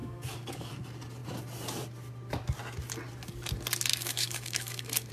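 Foil wrappers of football trading-card packs being torn open and crinkled by hand, with scattered light clicks. The crinkling gets denser and louder over the last second or so, above a steady low hum.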